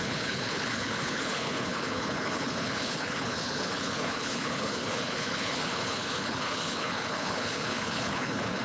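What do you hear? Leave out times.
SEPECAT Jaguar jets taxiing with their twin Rolls-Royce Turbomeca Adour turbofans running: a loud, steady jet roar with a faint high whine.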